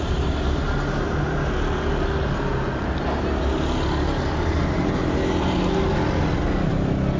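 Steady rumble of road traffic, the engines of passing vehicles.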